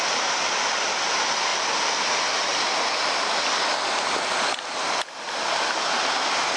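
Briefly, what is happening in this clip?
Mountain stream rushing and splashing down over boulders in small waterfalls, a steady loud rush of water.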